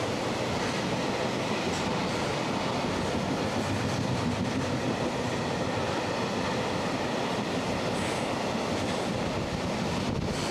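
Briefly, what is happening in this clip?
Container freight train behind an EF210 electric locomotive running through at speed: a steady, loud rumble and rattle of wheels on the rails with rail-joint clicks as the wagons pass.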